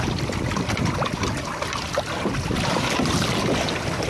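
Choppy water splashing and slapping against the hull and outrigger float of a Hobie sailing kayak under way, with wind buffeting the microphone. One sharper splash about three seconds in.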